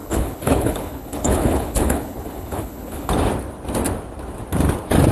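Wind buffeting the camera's microphone in irregular gusts of rumbling noise, strongest near the end, with a few sharp clicks.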